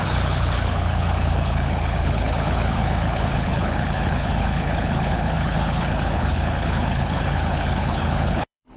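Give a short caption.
Lancair Legacy's Continental IO-550 six-cylinder engine and propeller running on the ground at a steady low rpm.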